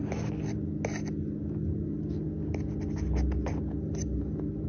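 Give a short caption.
Metal spoon scraping and stirring through loose cornstarch powder in a tub, making a run of short, irregular scratchy scrapes. A steady low hum sits underneath.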